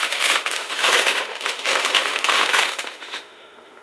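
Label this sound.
chip bag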